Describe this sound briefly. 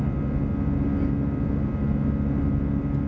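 Airbus A320 cabin noise in flight: the jet engines and airflow make a steady drone with several held tones under a low rumble.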